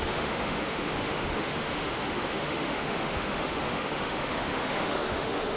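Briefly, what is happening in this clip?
A river rushing over rocks, a steady even roar of water.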